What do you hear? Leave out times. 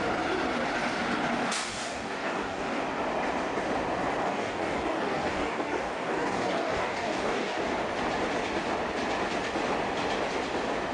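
Express passenger train behind an electric locomotive running through the station at speed, its coach wheels clattering over the rail joints in a steady clickety-clack.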